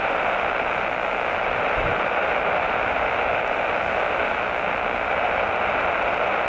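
Steady static hiss like an open radio channel, even and unbroken, with no voice on it.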